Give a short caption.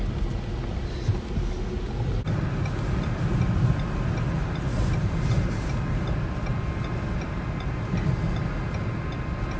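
Low rumble of wind and road noise heard from inside a car's cabin driving through a blizzard.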